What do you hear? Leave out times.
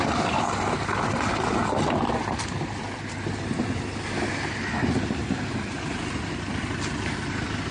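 Toyota Fortuner SUV driving off a rocky bank into a shallow river.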